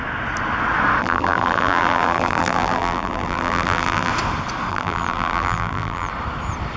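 Road traffic: a steady rush of vehicle noise that swells about half a second in and then eases off. Four faint, short, high chirps come near the end.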